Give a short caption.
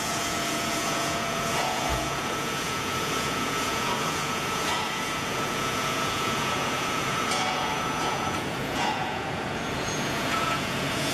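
Spinner TD 42 Triplex CNC turning centre running: a steady mechanical hiss and whir from its spindles and turret drives.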